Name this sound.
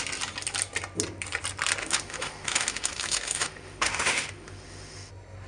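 plastic packet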